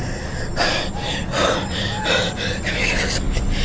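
A person drawing short, heavy gasping breaths, about two a second.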